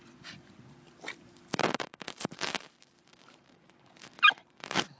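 A small dog barking in short, sharp barks: a cluster of them about two seconds in, then a louder, higher yap near the end followed by one more bark.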